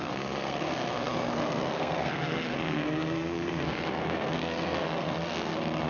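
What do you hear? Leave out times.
Several small 150 cc go-kart engines running hard in a race, their overlapping notes rising and falling as the karts pass and accelerate.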